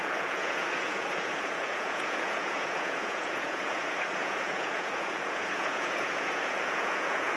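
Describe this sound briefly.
Mountain stream rushing over shallow, rocky riffles: a steady, even rush of water.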